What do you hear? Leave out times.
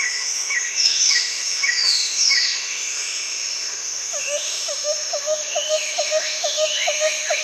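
A bird chorus: many short high chirps and downward-sweeping whistles over a steady high-pitched buzz.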